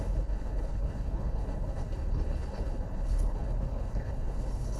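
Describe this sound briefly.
Carving knife taking small paring cuts in basswood: faint scraping clicks over a steady low hum.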